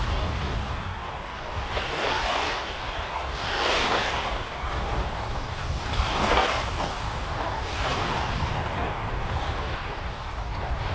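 Small waves washing up onto a sandy beach and drawing back, several surges in turn, the loudest about four and six and a half seconds in. A steady low rumble of wind on the microphone lies under them.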